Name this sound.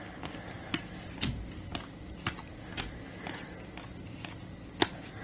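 trading cards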